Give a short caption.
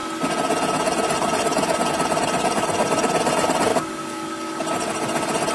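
Hand file rasping back and forth along the edge of a steel knife blank forged from a car differential gear and clamped in a bench vise.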